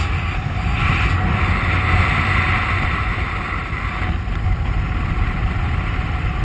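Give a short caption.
Wind rushing over an action camera's microphone on a paraglider in flight: a steady low buffeting rumble that swells and eases in gusts.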